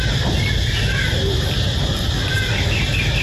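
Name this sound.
bird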